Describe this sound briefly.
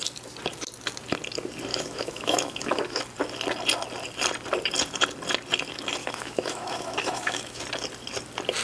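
Close-miked chewing of pepperoni cheese pizza: wet mouth sounds with many small clicks and crackles throughout.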